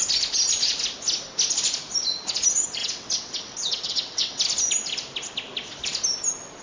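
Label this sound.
leafbird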